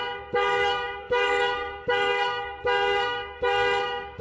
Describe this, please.
Sound effects > Vehicles
VEHAlrm-CU Car Alarm, Horn Honks, Looped Nicholas Judy TDC
A car alarm horn honking. Looped.